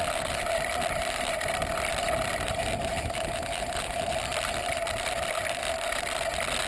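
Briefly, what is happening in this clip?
Steady wind and rolling rumble picked up by a GoPro camera on a downhill mountain bike in motion, with a constant hum from the camera housing.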